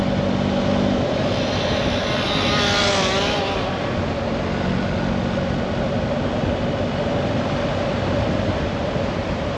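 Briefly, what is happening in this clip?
Steady running noise of a moving vehicle.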